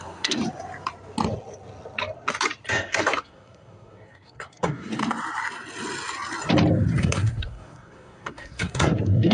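Skateboard on concrete: a series of sharp clacks of the board striking the ground, then the low rumble of its wheels rolling close by in the second half.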